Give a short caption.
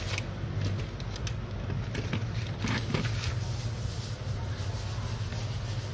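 Handling of an air-conditioner control board and its fan motor.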